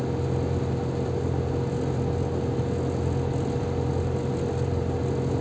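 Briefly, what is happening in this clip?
Car driving at a steady cruising speed: an even low rumble of engine and tyres on the road, with a constant hum.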